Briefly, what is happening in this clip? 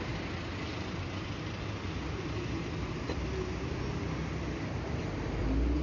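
Engine of an Isuzu city bus running as it pulls in to the stop, amid street traffic.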